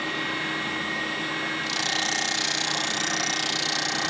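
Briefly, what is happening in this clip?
Dust extractor and Triton oscillating spindle sander motors starting one after the other and running steadily.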